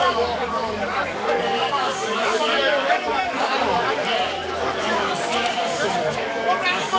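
Crowd chatter: many people talking and calling out at once, a loud, continuous babble of overlapping voices.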